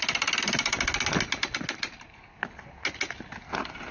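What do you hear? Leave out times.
A hand winch is cranked under load, about 150 pounds of seed bags, its ratchet pawl clicking rapidly.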